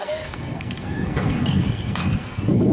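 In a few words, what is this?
gunshot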